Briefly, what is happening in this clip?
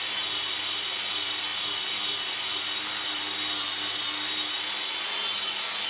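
Angle grinder with a carving disc grinding into oak: a steady motor whine over a continuous rasping of wood being cut away.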